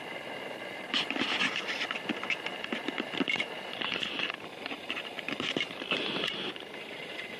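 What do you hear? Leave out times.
Hitachi Class 803 electric multiple unit running slowly past: a steady high whine under two stretches of irregular clicking and clattering.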